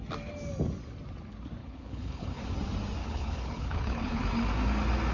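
Skateboard coming down off a bench trick with two sharp knocks in the first second. After that a steady rumble with a low hum grows louder, with street traffic in it.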